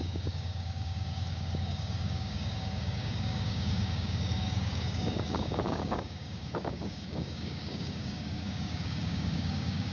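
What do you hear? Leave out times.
Freight train passing close by, hauled by two KiwiRail diesel-electric locomotives.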